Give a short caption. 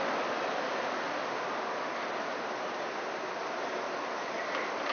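Steady city street noise, an even rushing wash without clear tones.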